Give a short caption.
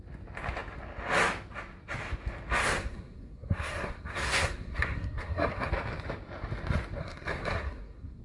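Cat digging with its paws in Cat's Best Eco wood-fibre pellet litter in a plastic litter box: a series of gritty scratching and raking strokes.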